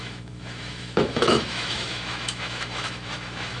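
Steel hair-cutting scissors: two sharp metallic clicks a little over a second in, followed by a few faint ticks.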